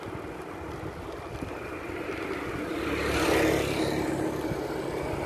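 A motor vehicle passing, its engine and tyre noise rising to a peak about three and a half seconds in and then easing off, over steady road and wind noise.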